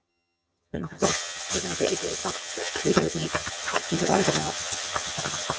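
Chopped onion sizzling in hot olive oil in a pot while being stirred with a spoon, the onion browning. The sizzle cuts in suddenly about a second in, after a brief silence, and runs on steadily with small scraping clicks from the stirring.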